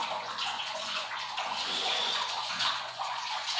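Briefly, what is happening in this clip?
Steady rush of running water, with a few sharp knocks.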